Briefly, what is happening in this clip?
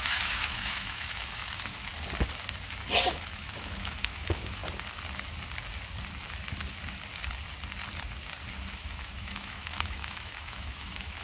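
Noodles sizzling in a pan on a camp stove: a steady soft sizzle with light crackling, broken by a few brief louder sounds.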